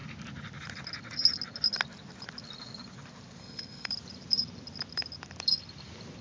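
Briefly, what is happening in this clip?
Breathing close to the microphone, with high chirps repeating in short pulses and a few sharp clicks.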